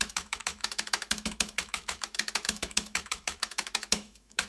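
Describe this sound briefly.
Computer keyboards and a mouse played as a percussion groove.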